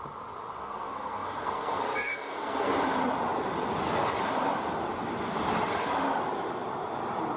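ETR 252 'Arlecchino' electric train running through a station without stopping: its rushing noise builds as it approaches, is loudest for several seconds as the carriages pass, and eases near the end. A brief high horn note sounds about two and a half seconds in.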